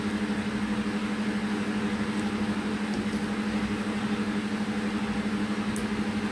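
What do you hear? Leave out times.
A steady low hum at one even pitch, as of a motor or appliance running in the room, with a few faint ticks.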